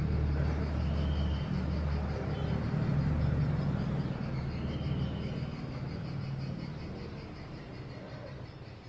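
Outdoor street sound of a vehicle engine's low steady rumble with traffic noise and faint distant voices, fading out over the second half.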